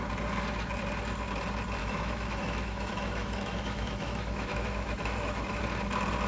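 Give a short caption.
Drill press running steadily while a stack of nylon spacers spinning in its chuck is turned down against a tool bit. A steady motor hum runs throughout.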